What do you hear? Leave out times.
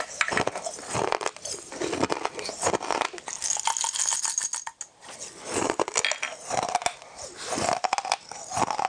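Close-miked crunching and chewing of small colourful mini candies, a dense run of sharp crunches with a few brief pauses.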